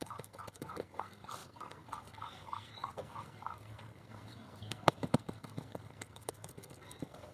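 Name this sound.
animal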